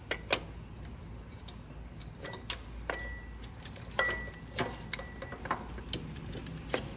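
Irregular light metallic clicks and taps as the throttle cable is fitted to the lever linkage of a diesel injection pump, over a low steady hum.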